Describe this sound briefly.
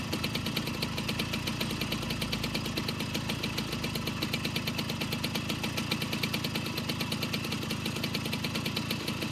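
1977 Jawa Pionýr 221.100 moped's 50 cc single-cylinder two-stroke engine idling steadily with a fast, even beat.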